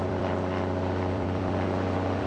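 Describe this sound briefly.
Heavy earthmoving machine's diesel engine running steadily, its pitch holding nearly constant.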